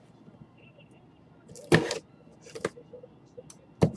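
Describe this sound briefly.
Irregular clicking and rustling.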